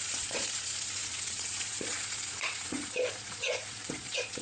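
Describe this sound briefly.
A pounded mixture of fried pork, garlic, shallots and chili sizzling in hot oil in a pan, a steady hiss.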